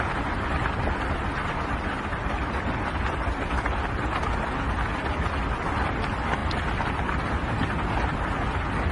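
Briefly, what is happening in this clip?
Heavy rain falling, a steady dense hiss.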